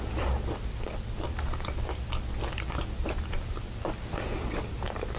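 Close-miked chewing of a cookie pie: irregular crisp crunches and small mouth clicks, several a second, as the cookie crust is bitten down.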